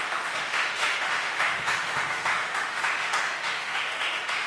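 A congregation applauding: a steady round of many hands clapping.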